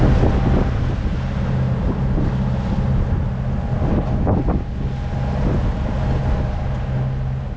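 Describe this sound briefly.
Steady low drone of a sailing yacht under way, with wind buffeting the microphone and water rushing along the hull.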